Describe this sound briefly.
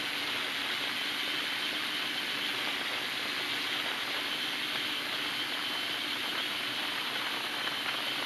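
Hexacopter's electric motors and propellers running steadily in flight, heard from a camera on the frame: an even whine with a thin high tone and a rush of air.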